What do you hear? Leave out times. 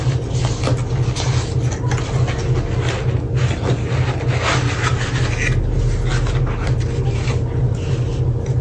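Cardboard gift box being opened and unpacked by hand: the lid and paper insert rustle and scrape.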